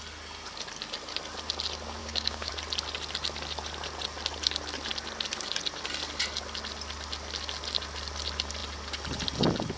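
Spiced masala gravy boiling in an iron kadai around a whole chicken, a fast crackle of bubbles popping over a steady low hum. A brief, louder sound comes near the end.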